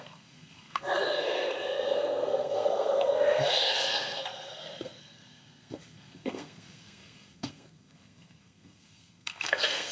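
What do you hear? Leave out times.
Clothes iron sliding back and forth over knit fabric on a sleeve roll, with the fabric rustling as hands shift it.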